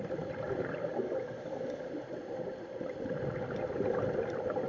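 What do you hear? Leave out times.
Scuba divers breathing through their regulators underwater.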